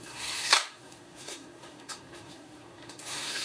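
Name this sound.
screw driving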